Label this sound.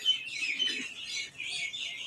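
bird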